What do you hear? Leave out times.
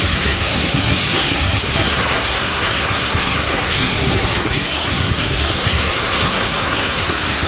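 Small fishing boat under way: its motor running steadily, with wind and water rushing past.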